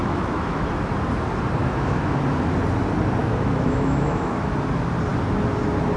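Steady vehicle and street-traffic noise: an even low rumble with no sudden changes.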